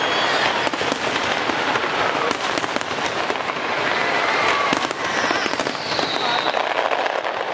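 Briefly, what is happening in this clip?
Fireworks display: a dense, continuous crackling of many small bursts.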